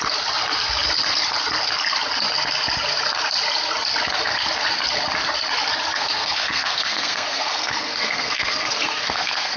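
Rain falling steadily on flooded ground and standing water: a continuous hiss with a dense patter of individual drops.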